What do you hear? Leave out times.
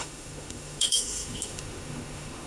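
Metal teaspoon clinking and scraping against a glass jar while scooping sugar, with scattered taps.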